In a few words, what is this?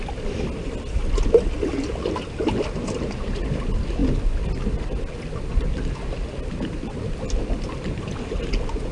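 wind and water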